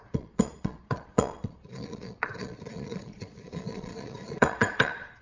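Wooden pestle pounding stock cubes in a wooden mortar: sharp knocks about three a second, a stretch of grinding and rubbing in the middle, then a few more knocks near the end.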